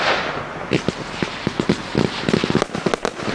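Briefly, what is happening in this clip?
Daytime fireworks.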